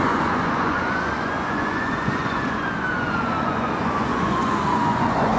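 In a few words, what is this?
siren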